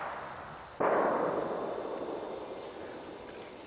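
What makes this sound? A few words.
bang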